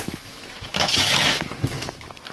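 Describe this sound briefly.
Husky eating a rotisserie chicken from a plastic tray.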